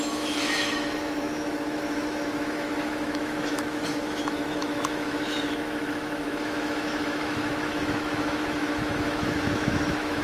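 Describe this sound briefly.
Diesel railcar creeping along the depot tracks, its engine giving a steady hum.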